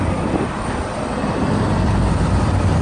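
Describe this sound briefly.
Heavy excavator's diesel engine running under load.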